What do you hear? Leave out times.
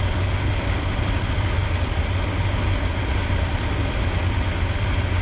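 Piper Cherokee's single piston engine and propeller droning steadily on final approach, heard from an outside-mounted camera with a constant rush of airflow.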